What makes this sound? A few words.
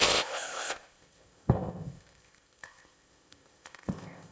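cordless drill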